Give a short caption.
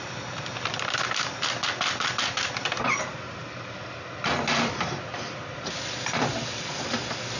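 Plastic meal-kit packaging handled and emptied: bags crinkling, rattling and clicking in repeated bursts, with vegetables tipped from a plastic bag into a pan of soup.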